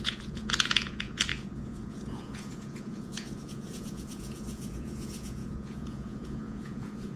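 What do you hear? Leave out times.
A small sazón seasoning packet being torn open and crinkled.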